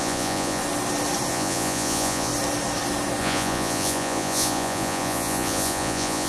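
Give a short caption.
Light, intermittent scraping of a thin metal dental hand instrument against the walls of an access cavity in a plastic typodont tooth, smoothing the walls and clearing wax, over a steady background hum.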